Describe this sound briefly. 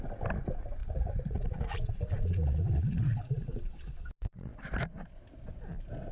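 Muffled underwater noise picked up through a camera housing while diving: low rumbling and gurgling water with scattered crackles.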